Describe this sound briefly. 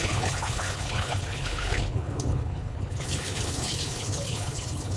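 Tap water running and splashing into a stainless-steel bowl and steel sink as rice is rinsed by hand, with the cloudy rinse water poured off into the sink.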